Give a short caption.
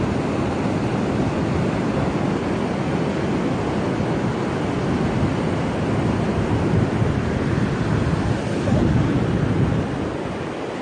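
Steady rushing of a mountain stream cascading over rocks.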